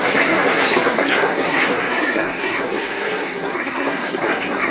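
A roomful of people applauding: dense, steady clapping that eases off a little toward the end.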